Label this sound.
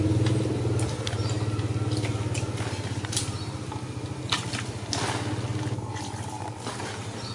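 engine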